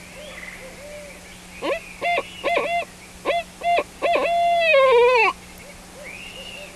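A barred owl giving its 'who cooks for you' hooting call: about half a dozen short hoots in quick succession, then a long drawn-out final note that falls and wavers. Fainter hoots sound before and after it.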